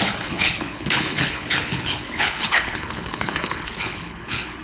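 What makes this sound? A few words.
dog claws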